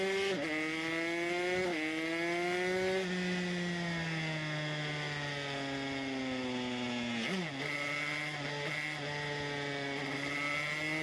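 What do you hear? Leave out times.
Aprilia RS125 single-cylinder two-stroke engine, fitted with an HTM Racing 144cc kit, revving hard on track. Its pitch climbs under acceleration and sinks through corners, with several abrupt drops at gear changes.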